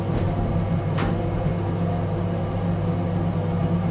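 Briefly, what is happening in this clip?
Bathroom ventilation fan running with a steady hum in a small enclosed unit bath.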